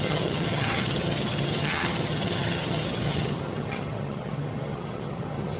Zagreb, Varsavska street - destruction of a public pedestrian zone for private interest
borers, spades, voices of workers
City of Zagreb, Croatia, 25 July, 18:50